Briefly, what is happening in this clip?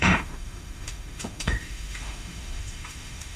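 Cooking sounds at a nonstick pot on a gas stove: a wooden spoon, a glass lid and a drinking glass knocking and clinking against the pot over cooking meat.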